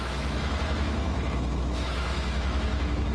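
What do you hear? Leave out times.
Designed industrial ambience: a steady, low machine drone with a fast throb.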